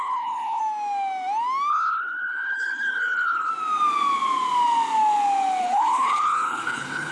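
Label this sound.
siren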